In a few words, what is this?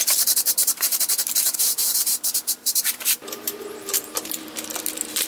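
spray can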